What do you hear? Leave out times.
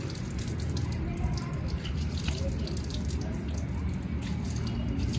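Water poured from a small steel jug into cupped hands and splashed on the face, dripping and splattering irregularly onto concrete and into a metal bucket, over a steady low rumble.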